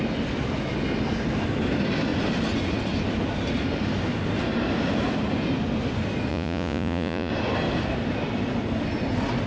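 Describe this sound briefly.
A long freight train's cars rolling past steadily, the wheels clicking over the rail joints.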